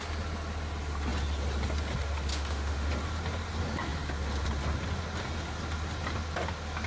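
Automated side-loader garbage truck with its diesel engine running in a steady low drone while the mechanical arm lifts and tips a yard-waste cart, with a few short knocks as the cart is handled.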